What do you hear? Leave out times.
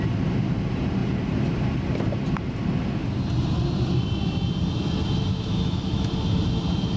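Boeing 777-300ER rolling on the runway, heard from the cabin: a steady low rumble.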